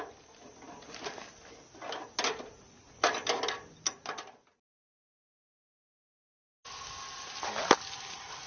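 Metal clinks and taps of a wrench working the loose water-hose fitting on a portable propane water heater. It cuts to dead silence for about two seconds, then a steady outdoor background with a faint hum and a single click.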